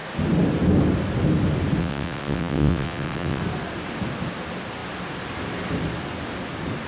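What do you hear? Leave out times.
Heavy rain falling steadily.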